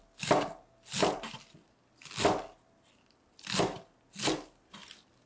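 Cleaver chopping romaine lettuce on a cutting board: about seven separate sharp chops at an uneven pace, roughly one a second, each the blade cutting through crisp leaves and knocking on the board.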